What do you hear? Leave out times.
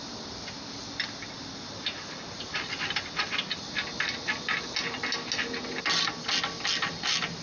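Socket ratchet wrench clicking as bolts are tightened.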